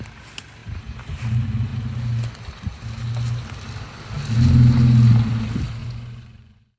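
Toyota Tacoma pickup's engine running in short throttle surges as it crawls along a muddy off-road trail. It is loudest as the truck passes close by about four and a half seconds in, then fades out near the end.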